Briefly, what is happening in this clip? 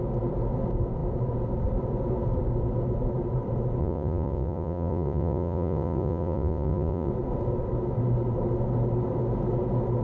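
Steady, loud rumble of wind buffeting and tyre-on-asphalt noise, picked up by an action camera riding on a road bike.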